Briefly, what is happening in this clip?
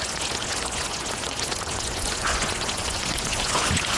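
Spicy chicken stir-fry (dakgalbi) sauce sizzling and bubbling steadily on a cast-iron cauldron-lid griddle, with a few sharper clicks and scrapes from a wooden spatula stirring the udon noodles.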